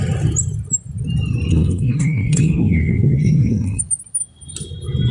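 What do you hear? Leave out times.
A bicycle being ridden over pavement: a low rumble of wind on the handlebar microphone and light rattling and jingling from the bike, dropping out briefly a few times.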